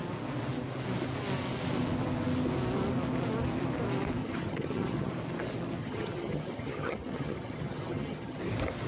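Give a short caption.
Honeybee colony buzzing inside a Langstroth hive, heard close up from the hive entrance: a steady, dense hum of many wings. A few sharp ticks cut through it.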